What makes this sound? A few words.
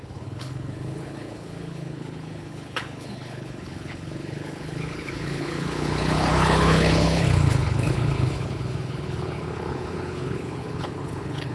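motor vehicle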